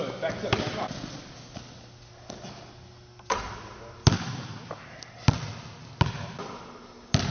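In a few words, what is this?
basketball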